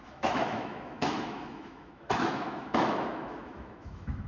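Padel rally: sharp pops of the ball off rackets, court and glass walls, four strikes about a second apart and then softer knocks near the end, each ringing on in a large echoing hall.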